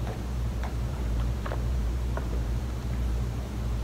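A man sipping and swallowing beer from a glass: about six faint, irregularly spaced mouth and swallow clicks over a low steady hum.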